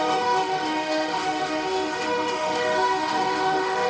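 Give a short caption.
Union Pacific diesel locomotive horn sounding a chord: a short blast.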